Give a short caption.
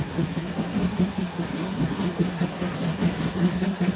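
Two steam trains running side by side.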